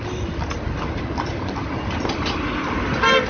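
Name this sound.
vehicle horn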